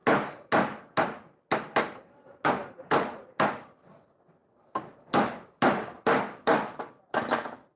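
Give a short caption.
Hammer striking a bus door hinge clamped in a steel bench vise, metal on metal. A few separate knocks.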